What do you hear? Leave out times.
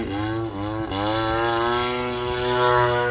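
GP76 engine turning a 24x9 Falcon propeller on a 92-inch Laser 200 RC aerobatic plane in flight. Its note drops and climbs in pitch again and again.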